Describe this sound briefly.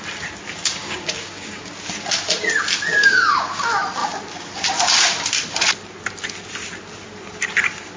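A litter of four-week-old puppies playing and tussling over toys: scuffling and scattered clicks of paws and claws.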